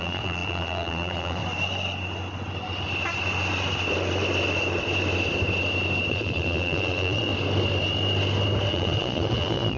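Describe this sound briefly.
Bus engine running, heard from inside the bus.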